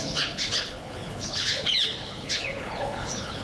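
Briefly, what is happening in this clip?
House sparrows chirping: a busy, uneven run of short, sharp chirps, thickening into dense bursts at times.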